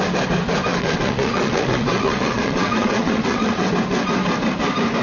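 Steam locomotive dressed as Thomas the Tank Engine running with a train of coaches, its exhaust chuffing in a steady, even beat.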